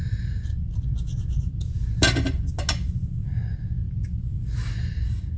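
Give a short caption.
Light scratching and small clicks of a glue applicator tip and paper pieces being worked by hand.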